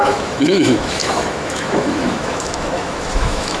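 A man's voice groaning briefly in pain, twice, the second fainter, as a sore body is pressed during treatment.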